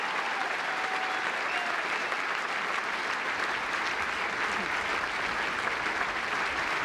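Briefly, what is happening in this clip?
Theatre audience applauding steadily.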